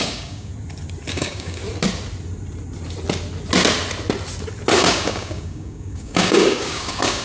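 Plastic VHS cassettes and their cases being handled: about a dozen sharp, irregular clicks and clacks as tapes are picked up, opened and set down, over a faint low hum.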